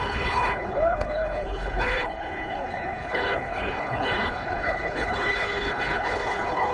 Crowd celebrates 1
A recording I made shortly after Italy beat England in the Euro-Finals 2021. People shouting and screaming, general commotion.
car, crowd, demonstration, shouting, soccer